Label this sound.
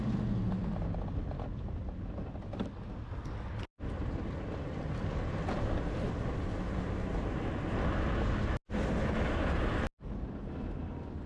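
drone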